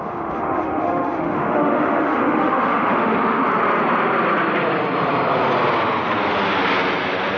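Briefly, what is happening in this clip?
Formation of Aermacchi MB-339 jet trainers flying past, their Rolls-Royce Viper turbojets giving a loud, continuous rushing jet noise.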